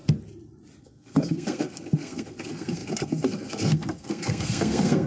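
Close-up rustling and knocking from handling right at the microphone: a sharp click at the start, a quieter second, then about four seconds of continuous scuffling with small knocks.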